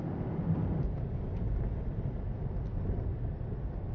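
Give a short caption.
Car driving through an unfinished road tunnel.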